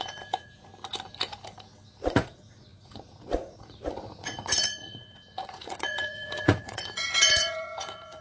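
Metal paint cup of a gravity-feed spray gun knocking and clinking against the gun's fittings as it is handled and fitted on. Several knocks leave a short bell-like ring, and the rings crowd together near the end.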